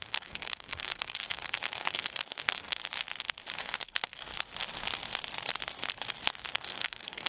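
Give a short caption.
Bonfire of dry branches and brushwood burning, a dense stream of sharp crackles and pops.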